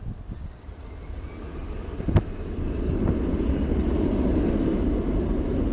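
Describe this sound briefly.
An Air Canada narrow-body twin-jet airliner landing.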